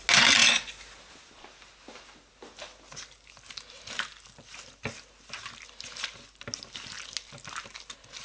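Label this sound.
chicken marinating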